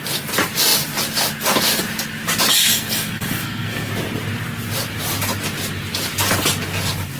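Knife cutting and pulling apart a thick batt of paper-faced rock wool insulation: scattered rustling and scraping strokes, the loudest a little under three seconds in.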